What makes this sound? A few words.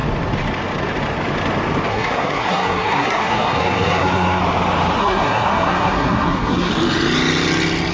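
car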